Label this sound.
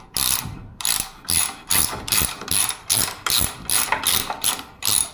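ratchet wrench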